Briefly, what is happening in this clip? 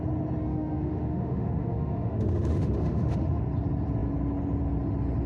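Semi-trailer truck's diesel engine running steadily on the road.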